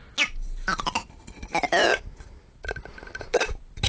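A plastic groan tube being tipped over and back, giving a few short groaning, animal-like calls, one sliding down in pitch midway.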